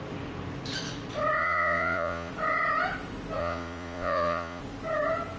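Adult exotic shorthair mother cat meowing about six times in a row, the first call the longest and loudest, then shorter calls: the anxious calls of a mother cat whose kitten has climbed out of the nest.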